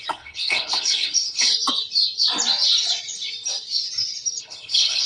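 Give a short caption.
Indian ringneck parakeet calling: a steady run of quick high chirps and chatter.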